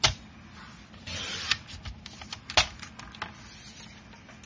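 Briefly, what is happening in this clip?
Paper crafting at a table.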